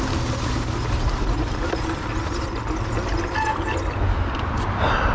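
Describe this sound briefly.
Bike tyres rolling slowly over a dirt trail, with wind rumbling on the microphone and a few sharp knocks from the bike over rough ground.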